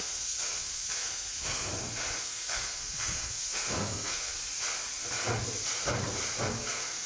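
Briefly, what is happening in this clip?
SY-class 2-8-2 steam locomotive working hard as it pulls away with a long train of loaded coal wagons: an even beat of exhaust chuffs over loud, continuous steam hiss, with a low rumble at times.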